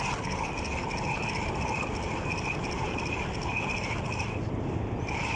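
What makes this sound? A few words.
fishing reel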